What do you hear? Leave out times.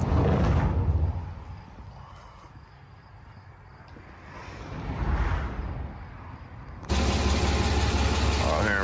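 Two vehicles pass on the highway, each swelling and fading away.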